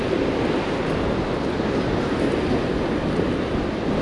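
Steady wind buffeting the microphone, a low rumbling noise, with ocean surf washing in underneath.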